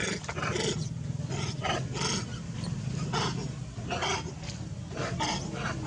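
Long-tailed macaques giving a series of about ten short, harsh calls at uneven intervals.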